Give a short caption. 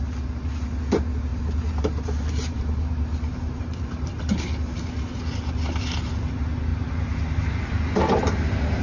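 A steady low hum with scattered sharp clicks and light rattles, from hands and tools handling the plastic outside vent cover and the parts of an RV absorption fridge's rear compartment.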